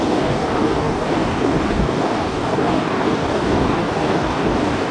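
Mountain river water rushing steadily.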